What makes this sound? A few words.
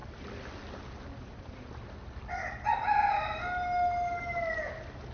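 animal call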